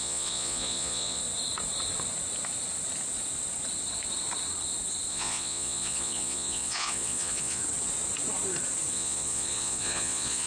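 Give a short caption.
Tropical forest insect chorus: a steady high-pitched hiss of insects with a pulsing trill below it that comes and goes. A few short clicks break in.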